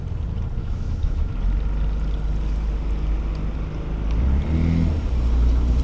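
Small motorboat's outboard motor running at low speed with its revs stepping up and down, pushing the boat up onto its trailer.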